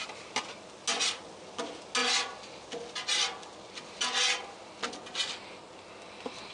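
A metal spatula scraping across the flat steel top of a Blackstone griddle in about ten short strokes, sliding under tortillas to lift them off.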